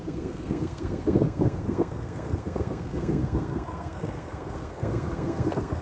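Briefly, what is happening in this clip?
Wind buffeting the microphone of a camera on a moving bicycle: an uneven low rumble that swells and dips with the gusts of the ride.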